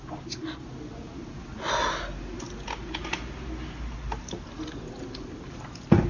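Chewing and small clicks of a fork against a plate while eating very spicy instant noodles, with a noisy breath about one and a half seconds in. Near the end comes a sharp knock, the loudest sound, followed by a short hiss.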